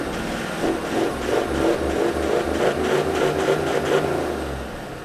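Toyota LandCruiser 70-series ute's engine revving under load as its wheels spin in soft sand, throwing up sand while it digs itself in until bogged. The engine eases off near the end.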